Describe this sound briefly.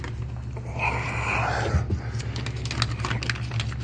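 Handling noise.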